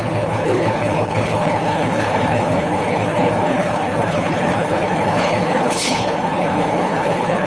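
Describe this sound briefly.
SAFO DZJB 250 long-belt sander running with its belt drum turning.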